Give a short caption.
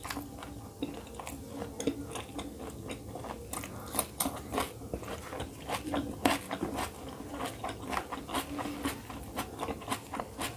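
A man chewing and biting mouthfuls of roti dipped in egg curry, with a steady stream of short wet mouth clicks and crunches.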